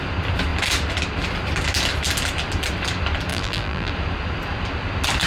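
Foil trading-card packs crinkling and rustling as they are handled, with a few irregular crackles.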